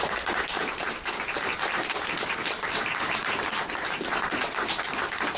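Audience applauding, many hands clapping in a dense, even patter.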